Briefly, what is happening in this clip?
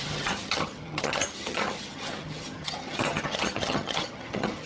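Pipe-bursting rig pulling a bursting head and new plastic pipe through the old line.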